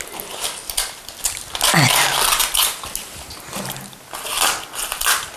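Kitchen knife cutting pieces off a Savoy cabbage held in the hand: an irregular series of crisp, crunchy cuts through the leaves.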